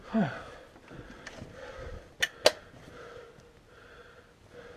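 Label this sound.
breathing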